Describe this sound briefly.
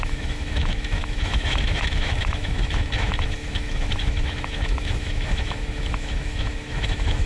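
Outboard motor running steadily at speed as a small boat crosses choppy water, with wind buffeting the microphone and scattered knocks from the hull.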